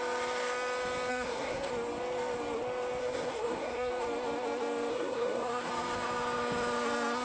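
A machine running steadily at constant speed: an even mechanical whine with one strong pitched tone and fainter overtones over a hiss.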